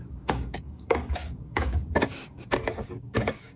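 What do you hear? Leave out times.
Cosmetic jars, bottles and glass perfume bottles are set down one after another on clear acrylic organiser shelves.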